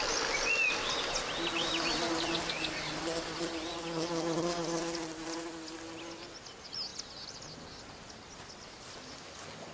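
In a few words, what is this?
insect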